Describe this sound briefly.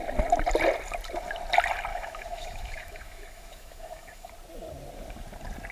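Muffled underwater water sound: water swishing and gurgling around the submerged camera.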